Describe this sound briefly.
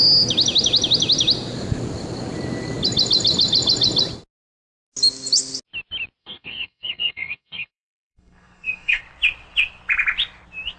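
Birds chirping and trilling in a string of separate bursts, each of rapid repeated high notes, several different calls one after another, each cut off sharply with short silences between.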